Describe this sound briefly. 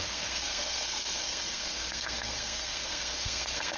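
Wok cooking over a high-power gas wok burner: steady hissing and sizzling, with frequent clicks and scrapes of a metal utensil against the wok.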